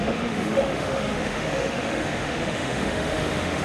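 Steady city-centre street traffic noise: a continuous even wash of road-vehicle sound.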